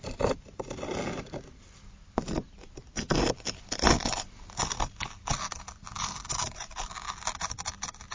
The Lozere mounts. This desertic area is made of granite stones. It's completely different from surroundings. Here, I'm playing with the stones, in aim to show what is different with it. Especially, it screechs.
28 April 2016, 12:00